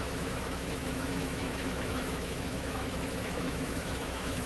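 Tap water spraying steadily from a spray-head faucet onto rubber-gloved hands and a plastic cutting board, an even hiss of running water, with a faint steady low hum underneath.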